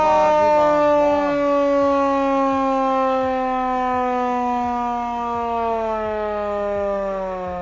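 Hand-cranked manual siren wailing loudly after being cranked only a little, its pitch falling slowly and steadily as the rotor winds down, fading near the end.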